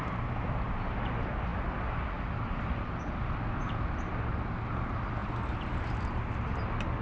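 Steady low outdoor rumble with a few faint, short high ticks or chirps.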